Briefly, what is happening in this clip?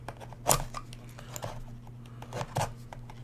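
A small cardboard trading card box being torn open by hand, with crinkling wrapper, sharp clicks and rustling as the box and cards are handled.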